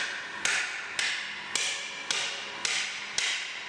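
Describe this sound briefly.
Steady hum.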